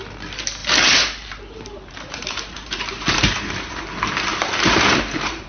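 Gift wrapping paper rustling and crinkling in three short bursts, the loudest about half a second in, as paper is pulled off a toy box.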